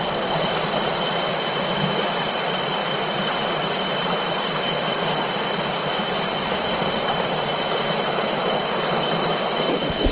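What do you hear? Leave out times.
Stream water rushing over rocks and shallow rapids, a steady, even rush.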